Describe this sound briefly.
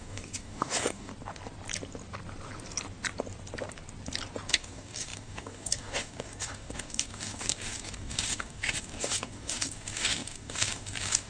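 Close-miked eating sounds: fingers squeezing and mixing soft rice with mashed carrot bharta on a banana leaf, with chewing, a dense uneven run of small wet clicks and smacks.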